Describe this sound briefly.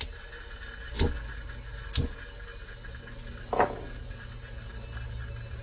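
Coleman Dual Fuel camp stove being pumped up.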